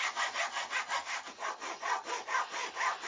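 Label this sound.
hand saw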